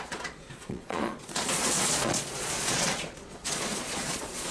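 Cardboard box being handled and opened: a sharp knock about a second in, then a couple of seconds of rustling and scraping of cardboard and packaging.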